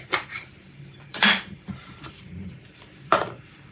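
A few scattered clinks and knocks of spice jars and kitchen things being handled. The loudest, with a brief ring, comes about one and a half seconds in.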